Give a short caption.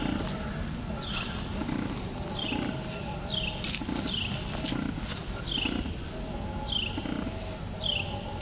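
Beagle baying in the background.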